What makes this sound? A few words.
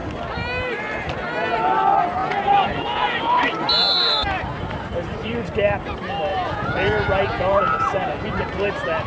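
crowd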